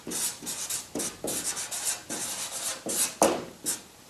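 Marker pen writing on flip-chart paper: a run of short, faint scratching strokes as the words are written out.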